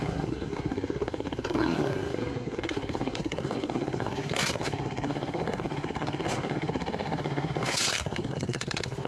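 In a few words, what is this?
motorcycle engine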